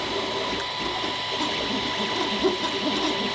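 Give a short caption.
Creality CR-10S 3D printer running mid-print: a steady machine whir with a high steady tone, and the stepper motors whining in shifting pitches as the print head moves.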